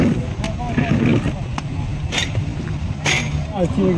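Scattered distant voices of players and onlookers at a low level, with a single sharp click a little under two seconds in.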